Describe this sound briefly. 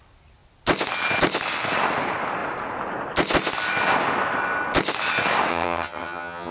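BCM 11.5-inch AR-15 short-barreled rifle fired unsuppressed through a Surefire WarComp muzzle device.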